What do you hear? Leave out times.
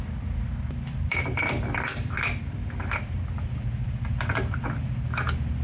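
Steel differential gears and shims clinking against each other and the carrier as Torq Locker parts are fitted one piece at a time into a Dana 60 differential carrier.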